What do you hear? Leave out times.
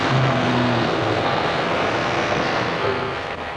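Pro Stock pulling tractor's turbocharged diesel engine at full load pulling the sled.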